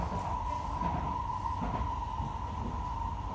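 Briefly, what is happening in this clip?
Interior of a Kawasaki & CSR Sifang C151A metro train carriage running along the line.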